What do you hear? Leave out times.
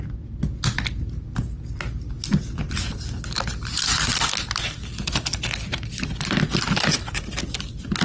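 Plastic blister pack of batteries being torn open by hand: irregular bursts of tearing and crinkling of the plastic and its backing, with sharp clicks as batteries are pushed out.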